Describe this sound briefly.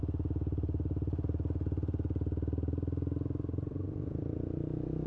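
Yamaha R15 v2's single-cylinder four-stroke engine running as the motorcycle is ridden, its note shifting a few times with the throttle.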